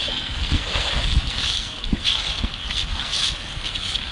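Water splashing and sloshing against an inflatable water-walking ball as the person inside moves it across the river surface, with wind rumbling on the microphone.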